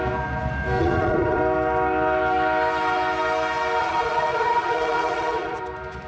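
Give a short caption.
Diesel locomotive's multi-chime air horn sounding the grade-crossing signal: two long blasts, a short one and a final long one, over the low rumble of the locomotive's engine.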